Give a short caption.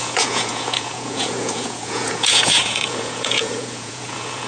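A camera being handled: several short, sharp clicks and taps of its buttons and body.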